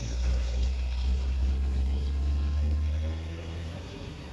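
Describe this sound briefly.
Road traffic passing close by.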